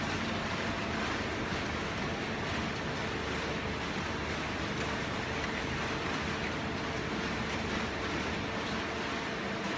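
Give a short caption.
Fully automatic horizontal hydraulic baling press running: a continuous dense machine noise with a steady hum from its hydraulic pump and motor, and fine crackling.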